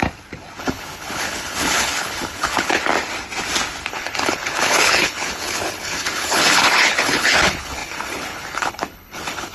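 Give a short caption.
Bubble wrap being pulled open and handled to unwrap a parcel, crinkling and rustling with irregular crackles.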